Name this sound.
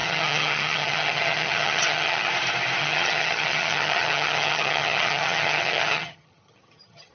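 toy motor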